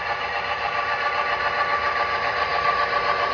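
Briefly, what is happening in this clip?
Model Great Northern F-unit diesel locomotives passing with their diesel engine sound running, mixed with the whir of wheels on the track.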